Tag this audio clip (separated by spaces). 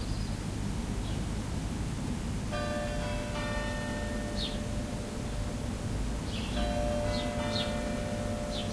Ambience Garden Village